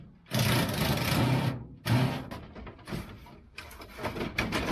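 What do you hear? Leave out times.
Product compartments of an old vending machine clattering and scraping as they are worked loose and pulled by hand.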